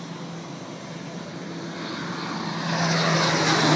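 Four-engine turboprop transport aircraft on a low flypast, its propeller and engine drone growing steadily louder as it comes overhead, the tone starting to fall in pitch at the very end as it passes.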